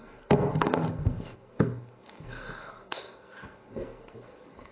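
Knocks and taps of handling something on a kitchen counter: a quick run of clattering knocks starting about half a second in, a sharp knock a little before two seconds, a short hiss just after three seconds, then a few lighter taps.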